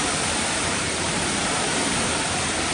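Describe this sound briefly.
Pressure washer spraying water onto a fibreglass boat hull, a steady loud hiss of spray.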